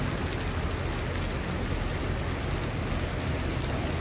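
Heavy rain falling steadily on floodwater and wet pavement, a continuous hiss with faint scattered drop ticks and a low rumble underneath.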